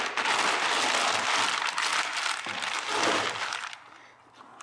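Thin plastic bag crinkling and rustling as it is pulled off a heavy lathe collet chuck, dying away about four seconds in.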